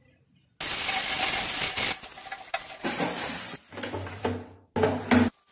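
Kitchen cleaning noise in short spliced clips: about a second in, a loud steady hiss of scrubbing, then shorter scraps of rubbing and handling that cut off abruptly, fading out near the end.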